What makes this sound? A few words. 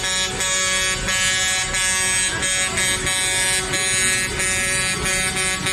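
vehicle horn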